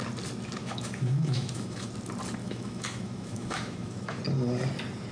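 Close-miked chewing and mouth sounds of someone eating: soft wet smacks and small clicks. Two short closed-mouth hums of enjoyment come about a second in and near the end.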